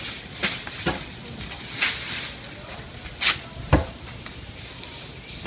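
Dry broom strands and plastic ribbon rustling and swishing as they are handled, wrapped and pulled tight by hand, with a sharper swish about three and a half seconds in and two dull knocks.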